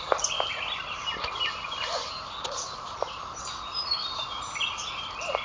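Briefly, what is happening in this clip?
Forest birds chirping and calling over and over, short high falling notes and busier chatter, over a steady background hiss. A single sharp knock.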